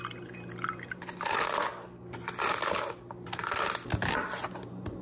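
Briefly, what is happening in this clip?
A series of short kitchen sounds: cashews clattering out of a can into a measuring cup.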